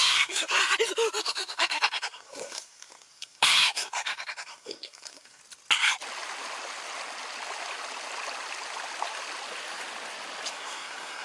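A man gulping coconut water noisily from a green coconut, with loud breathy gasps and pants between swallows. About five and a half seconds in, a steady rush of flowing stream water takes over.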